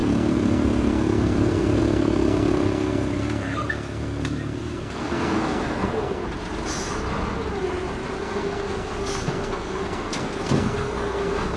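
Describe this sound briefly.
Diesel engine of an XCMG LW300FN wheel loader working, its pitch rising and falling over and over as it revs while scooping and lifting.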